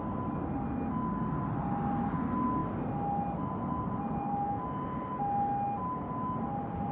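Japanese ambulance siren in the distance, sounding its two-tone "pee-po": a higher and a lower note alternating about every two-thirds of a second. Under it is a low steady rumble from a train running on the line.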